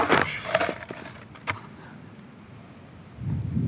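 Skateboard clattering onto asphalt during a kickflip attempt: loud deck-and-wheel impacts right at the start, then a single sharp clack a little later. Near the end the wheels rumble low as the board rolls over the asphalt.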